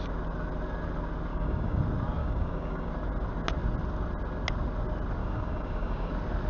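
Fuel tanker truck's engine running steadily while it pumps fuel through a hose into a helicopter. Two sharp clicks come about a second apart midway through.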